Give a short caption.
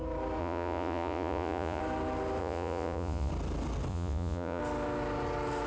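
A CSX GE diesel freight locomotive sounds its multi-note air horn in two long blasts.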